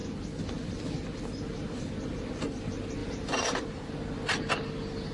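A steady low hum with a few sharp knocks from a hand tool at work. The loudest knock comes about three seconds in, followed by two quick ones close together a second later.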